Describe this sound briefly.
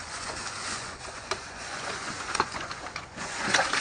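Clear plastic trash bags crinkling and rustling as they are grabbed and shifted inside a dumpster.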